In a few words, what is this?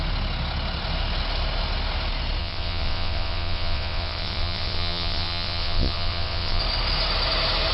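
truck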